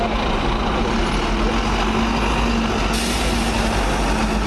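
Diesel engine of a Volvo B9TL double-decker bus running as it moves off at low speed, under steady road traffic noise; the traffic gets louder about three seconds in as a car passes.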